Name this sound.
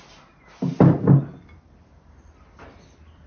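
spatula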